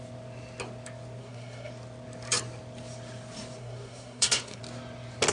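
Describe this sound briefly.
Small metal clicks and knocks from hands removing a screw from a glass CO2 laser tube's mounting bracket.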